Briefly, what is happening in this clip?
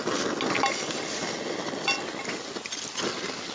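Wooden spoon scraping and tapping in a black frying pan, in short irregular strokes.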